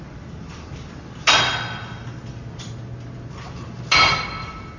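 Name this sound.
impact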